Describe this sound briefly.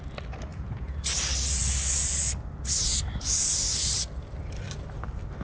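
Aerosol spray-paint can spraying in repeated bursts.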